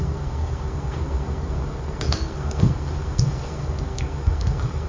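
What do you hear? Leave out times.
Computer keyboard typing.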